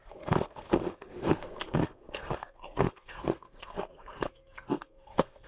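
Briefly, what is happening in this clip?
Chunks of ice crunched between the teeth.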